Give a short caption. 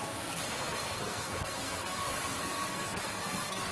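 Liebherr PR 764 crawler dozer working under load: its diesel engine runs steadily while the steel tracks clank and squeal and the blade shoves rock and earth.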